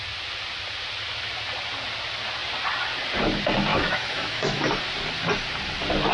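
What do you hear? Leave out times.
A large open pan of boiling sugar syrup hissing steadily.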